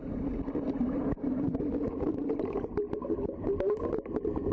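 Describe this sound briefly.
Muffled underwater pool ambience picked up by a submerged camera: a steady, loud low drone with a wavering pitch and scattered clicks.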